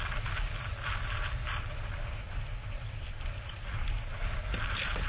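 Wind rumbling steadily on the camera microphone, with irregular rustling from gloved hands handling the gull and a sharp click about four and a half seconds in.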